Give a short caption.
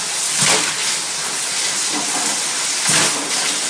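Thin stream from a kitchen mixer tap running steadily into a stainless steel sink, with several brief, sharper sounds over it. The tap is fully open, so the weak flow is the sign of a poor water supply.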